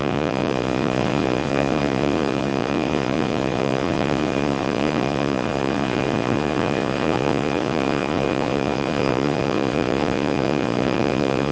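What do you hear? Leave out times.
Gear hobbing machine running steadily as its hob cuts helical teeth into a stainless steel pinion shaft under flowing cutting oil. It makes a continuous mechanical drone with a few held tones.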